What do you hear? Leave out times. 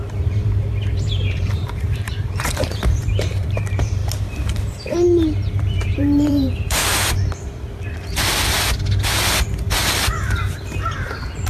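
A pistol-grip nozzle on a garden hose spraying water in about ten short bursts, each starting and stopping abruptly as the trigger is squeezed and released, with quiet gaps between them.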